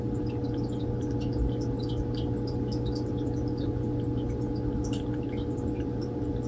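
Small aquarium's filter running: a faint steady hum with tiny scattered drips and trickles of water.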